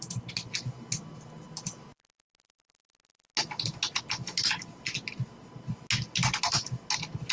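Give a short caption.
Typing on a computer keyboard.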